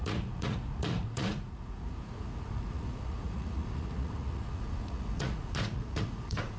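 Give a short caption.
Hammer blows on a corroded, coin-shaped lump lying on a metal block, breaking open the crust to see what is inside. The blows come singly.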